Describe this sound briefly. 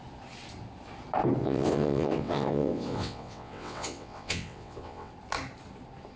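Cardboard packaging and the plastic control box of an electric nail drill being handled: scattered clicks, knocks and cardboard rustling.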